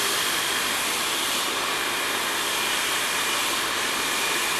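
Ultima 5000 Pro hair dryer running steadily on medium speed and medium heat, blowing through its perforated wand attachment: an even rush of air with a faint high whine.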